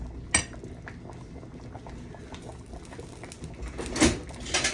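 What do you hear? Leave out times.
Kitchen clatter.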